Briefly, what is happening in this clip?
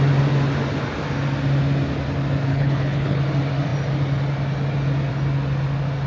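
Electric commuter train moving through the station: a steady low hum.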